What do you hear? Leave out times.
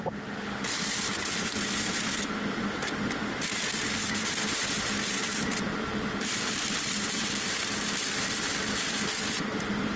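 Electric arc welding on steel.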